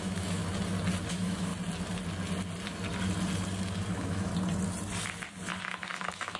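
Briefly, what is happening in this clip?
A banana-leaf parcel of fish frying in oil on a hot iron tawa, with a steady sizzle.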